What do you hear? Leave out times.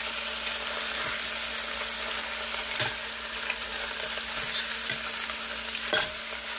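Beef chuck steaks searing in hot olive oil in an electric multi-cooker pot.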